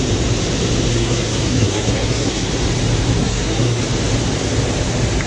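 Steady rush of a small waterfall pouring over a concrete spillway.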